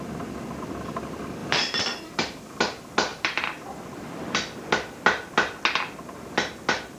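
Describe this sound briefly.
Hand hammer striking a welding-hot scarfed joint on the anvil to set a forge weld joining a handle to a shaft.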